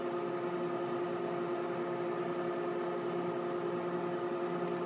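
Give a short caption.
Steady machine hum made up of several fixed tones, unchanging throughout.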